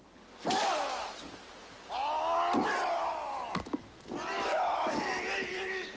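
Martial-arts shouts: a man lets out about three long cries, each rising then falling in pitch, with sharp whacks of a split bamboo kendo stick among them.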